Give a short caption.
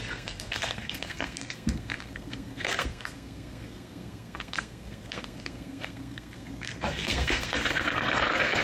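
Plastic packaging handled close up: bubble wrap and plastic sleeves crinkling and crackling with quick clicks and rustles.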